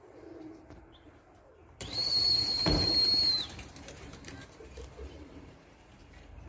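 A single high, steady whistle lasting about a second and a half, with hiss underneath and a sharp knock partway through.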